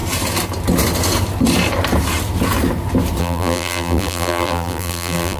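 A spatula stirring peanuts through crystallised, sandy sugar in a pan: repeated scraping strokes with the nuts rattling and shuffling against the pan. The sugar has dried to a grainy coating and is beginning to melt again into caramel.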